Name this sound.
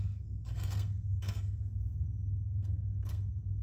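Lego pieces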